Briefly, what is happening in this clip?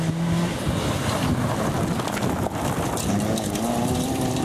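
Nissan Micra rally car engines revving hard through corners, the pitch rising and falling with throttle and gear changes, in several short passes that cut abruptly from one to the next.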